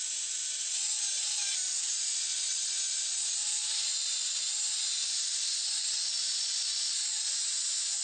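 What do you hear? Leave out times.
Angle grinder with an abrasive disc dressing the welds on a stainless steel sheet-metal burner.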